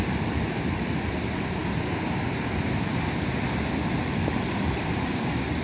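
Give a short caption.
Ocean surf breaking and washing up the sand between rocks, a steady rushing wash, with wind rumbling on the microphone.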